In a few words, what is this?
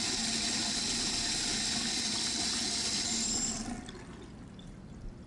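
bathroom tap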